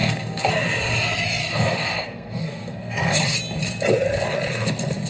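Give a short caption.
An undead wight (a zombie creature) snarling and shrieking several times as it lunges. This is a TV drama's soundtrack, heard through a speaker and recorded off the screen.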